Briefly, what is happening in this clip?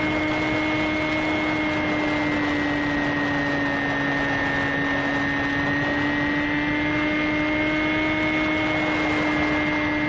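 The electric motor and propeller of a HobbyKing Sky Eye RC plane running steadily in cruise flight, a droning whine whose pitch wavers slightly, with air rushing past the onboard microphone.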